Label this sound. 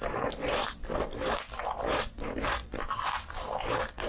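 ice chewing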